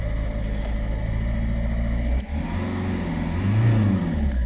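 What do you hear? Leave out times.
Citroën C2 1.4 HDi four-cylinder diesel engine idling, heard from inside the cabin.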